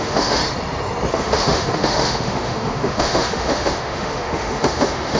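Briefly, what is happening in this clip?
Container flat wagons of a freight train rolling past without stopping. Their wheels click over the rail joints in a steady, repeating clickety-clack over a continuous rumble.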